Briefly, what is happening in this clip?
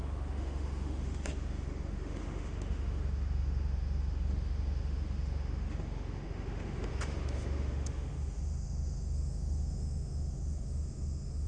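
The Ford Mustang EcoBoost's 2.3-litre turbocharged four-cylinder idling with a steady low rumble, with a few sharp clicks along the way.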